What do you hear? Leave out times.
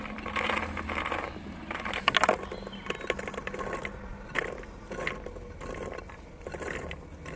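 Chickpeas poured from a terracotta dish into a clay pot, clattering and clicking against the clay.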